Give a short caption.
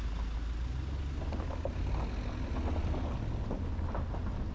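Vehicle driving along a rough unsurfaced track.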